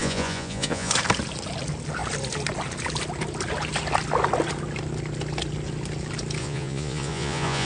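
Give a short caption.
Shallow muddy water trickling and sloshing as fish are handled at the water's edge, with scattered sharp clicks and rustles from a plastic mesh basket and wet grass.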